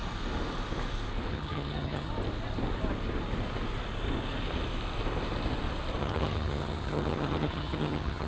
通霄鎮白西里, Miaoli County - Near the fishing port
Near the fishing port, Fireworks and firecrackers, Traffic sound
9 March 2017, 10:36